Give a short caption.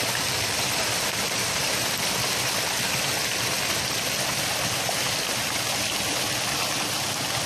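Creek water cascading over rock ledges: a steady rush of falling water.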